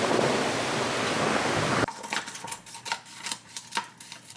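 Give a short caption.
Steady rain pouring down.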